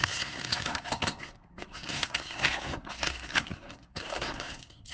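Black 260Q latex modelling balloons being twisted and handled: the latex rubs and creaks against itself and the hands in a run of quick scratchy squeaks, with a few brief pauses.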